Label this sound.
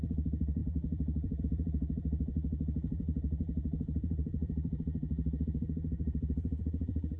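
ATV engine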